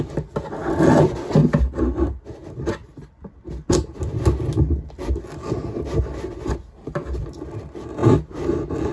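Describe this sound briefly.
Corrugated cardboard box being handled and pried open by hand: irregular rubbing, scraping and knocks of cardboard, with a few louder moments, as the sealed flaps resist opening.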